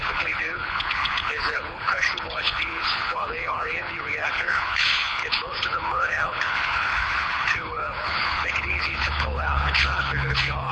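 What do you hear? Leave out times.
A man's voice talking through most of the stretch, sounding as if played back through a speaker.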